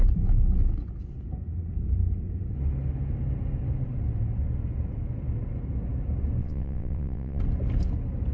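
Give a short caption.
Steady low road and engine rumble heard from inside a moving vehicle on a paved road.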